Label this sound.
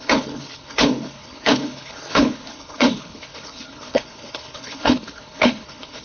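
knocking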